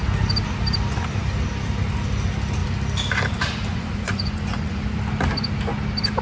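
A few sharp clicks from a silkie chicken's claws and beak on the wire top of a dog crate as it steps about and pecks, over a steady low outdoor rumble. Faint high chirps come in pairs now and then.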